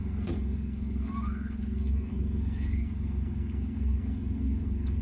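Steady low mechanical hum, with one sharp click under half a second in and a few faint short rising chirps.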